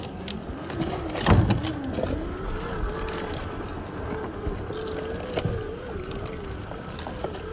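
Radio-controlled Traxxas TRX-4 crawler's electric motor and drivetrain whining, the pitch rising and falling with the throttle. Sharp knocks from the truck about one and a half seconds in and again near the end.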